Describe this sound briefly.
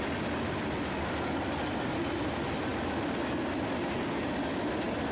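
Freight train passing: a long string of covered hopper cars rolling by close, their steel wheels making a loud, steady rumble on the rails.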